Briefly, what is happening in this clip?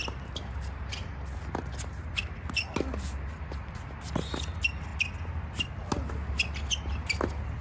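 Tennis rally on a hard court.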